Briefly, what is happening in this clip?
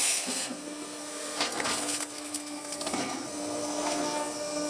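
A firewood processor (saw-splitter) runs with a steady hum from its hydraulics.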